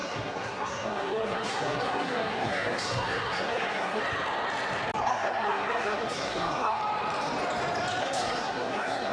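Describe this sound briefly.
Spectators' voices echoing around a large gymnasium, with a basketball dribbled on the hardwood court.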